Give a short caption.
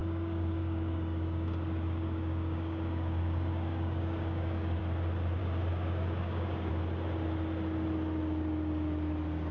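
John Deere 6190R tractor's six-cylinder diesel engine running while ploughing.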